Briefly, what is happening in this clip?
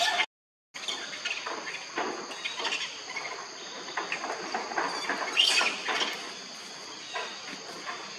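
Outdoor ambience with a steady high insect drone. Over it run irregular rustles and scratches and short high squeaks from macaques.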